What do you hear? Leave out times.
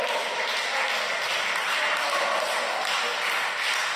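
A small group of spectators clapping unevenly after a point.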